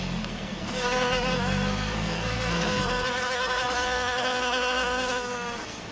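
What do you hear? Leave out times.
Honeybee buzzing in flight close to the microphone.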